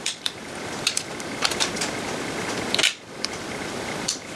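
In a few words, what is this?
hands handling material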